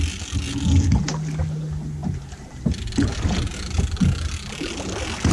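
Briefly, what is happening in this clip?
Sounds aboard a small fishing boat on open water while an angler reels in a fish: wind and water against the hull, with scattered knocks.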